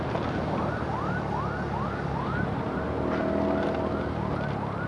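Emergency siren, from the ambulance being escorted, sounding a fast repeating rising whoop about twice a second, with a steady held tone joining in the middle. It is heard over the motorcycle's engine and wind noise while riding.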